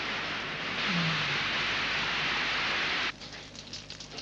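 A steady rushing hiss like rain, with a short low falling tone about a second in. The hiss cuts off suddenly a little past three seconds, leaving faint scattered ticks.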